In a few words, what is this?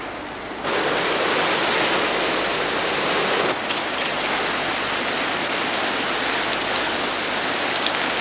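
river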